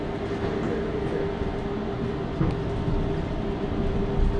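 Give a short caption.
A London bus in motion, heard on board: steady running and road noise with a constant whine.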